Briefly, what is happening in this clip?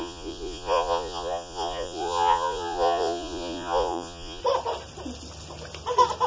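A toddler babbling, calling out and laughing in a high voice, with water from a garden hose splashing on the wet floor.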